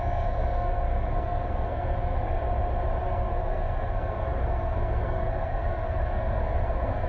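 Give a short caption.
Steady machinery hum picked up underwater.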